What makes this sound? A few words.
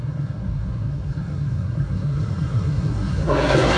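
train horn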